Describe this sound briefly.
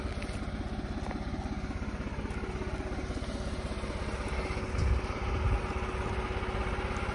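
Tractor engine running steadily, driving the hydraulics of a tractor-mounted olive tree shaker.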